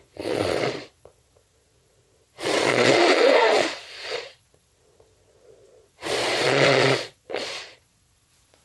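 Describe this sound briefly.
A person with a head cold breathing loudly and raspily, like snoring.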